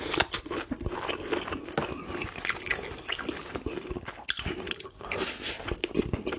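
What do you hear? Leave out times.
Close-miked crunching and chewing of a whole pan-fried dried yellow croaker (gulbi), bones and head eaten along with the flesh, with a steady run of sharp crunches.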